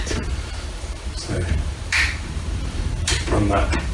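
Plastic pivot gasket being pressed onto the edge of a glass shower panel by hand, giving two short sharp snaps, about two seconds in and again a little over a second later.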